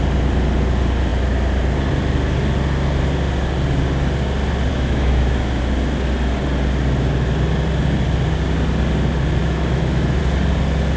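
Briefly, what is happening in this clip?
Light aircraft's engine and propeller running steadily in flight: a constant drone with a deep low hum.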